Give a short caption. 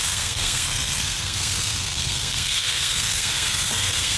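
Butter sizzling as it melts and foams in a hot frying pan over a campfire, with a lump of it pushed around the pan.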